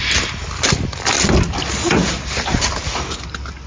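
Footsteps and knocks from the handheld camera while walking, a series of short sharp taps roughly half a second apart, the loudest about a second and a half and two seconds in.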